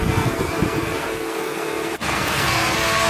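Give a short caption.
Electric standing fan running: a steady motor hum, with air from the blades buffeting the microphone in gusts.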